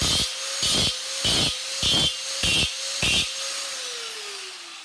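Angle grinder running with a steady whine as its disc is pressed against a heater's aluminium back shell in six short grinding touches, about one every 0.6 s. A little before 4 s in it is switched off and its whine falls as it winds down. This is a spark test, and the shell does not spark, which shows it is aluminium, not stainless steel.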